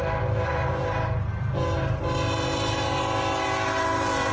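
BNSF freight train's diesel locomotive sounding its air horn in one long blast, with a short change in the tone about two seconds in and the pitch falling slightly near the end. A low engine rumble runs underneath.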